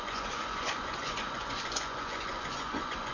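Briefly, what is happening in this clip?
Steady background hum and hiss with a few faint ticks.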